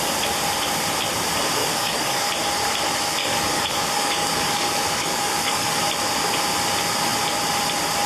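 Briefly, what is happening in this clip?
Rotating konpeito pans running: steady motor and gear-drive noise with a steady whine, and the sugar grains tumbling inside as a dense hiss with fine rattling ticks.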